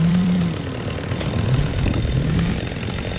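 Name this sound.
chainsaw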